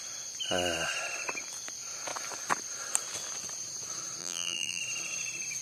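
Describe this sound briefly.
Insects buzzing steadily in one continuous high note.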